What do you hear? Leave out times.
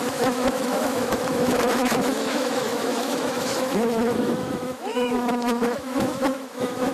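A dense swarm of honeybees buzzing loudly and steadily around the opened nest.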